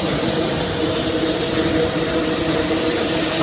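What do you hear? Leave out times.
Steady hiss over a low, even machine hum from running workshop machinery.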